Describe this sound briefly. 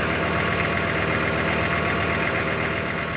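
Compact tractor engine running steadily.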